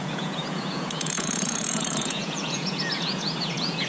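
Carp fishing reel's drag clicking rapidly for about a second as the hooked carp pulls line off. Birds chirp afterwards.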